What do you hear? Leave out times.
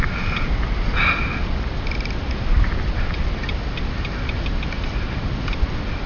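Water and hull noise from a kayak on a river: a steady low rumble with short scratchy bursts now and then and a few sharp knocks.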